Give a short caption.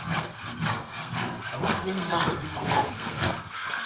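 People talking indistinctly in the background.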